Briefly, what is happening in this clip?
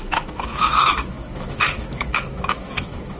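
Rusty metal parts of an antique hand coffee grinder handled during disassembly: the hopper, burr housing and threaded shaft clink, rub and knock against each other and the wooden bench.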